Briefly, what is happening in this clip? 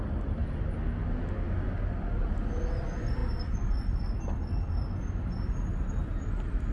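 Street traffic: car engines running and passing.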